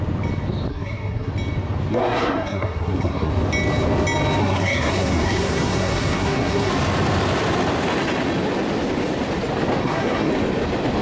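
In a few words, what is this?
freight train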